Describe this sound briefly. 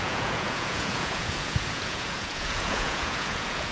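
Small waves breaking gently and washing up on a sandy beach.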